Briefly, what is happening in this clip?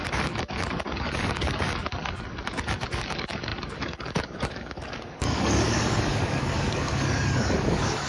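Kawasaki Brute Force ATV engine running while riding.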